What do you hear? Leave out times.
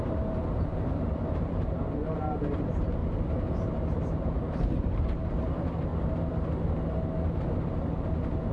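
Cab noise of a coach bus at highway speed: a steady, loud rumble of engine and tyres on the road, with a constant whine running through it.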